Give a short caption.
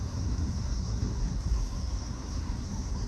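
Car driving along a road: a steady low rumble of tyres and engine with an even hiss, heard from inside the car.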